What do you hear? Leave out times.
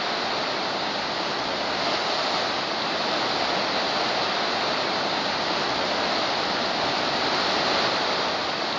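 Geyser erupting, a steady rush of splashing, boiling water and hissing steam from the vent.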